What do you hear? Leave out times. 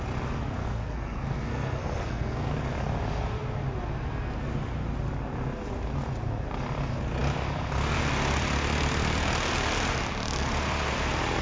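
Racing dirt-bike engines running continuously, heard from trackside, with pitch rising and falling as the bikes rev through the course.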